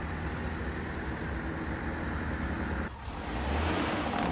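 Semi-truck diesel engines idling: a steady low rumble with a faint high whine over it for the first three seconds. The sound changes abruptly about three seconds in.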